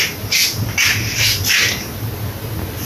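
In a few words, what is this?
cooking oil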